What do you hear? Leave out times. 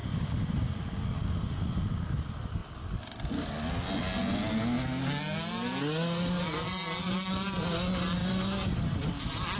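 Enduro dirt bike engine running under load on a trail, heard from on board, its revs rising and falling as the rider works the throttle and gears.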